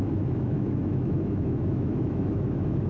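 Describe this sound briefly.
Steady low rumble of cabin noise inside a Boeing 737-300 on its approach descent: jet engine and airflow noise heard through the fuselage, unchanging throughout.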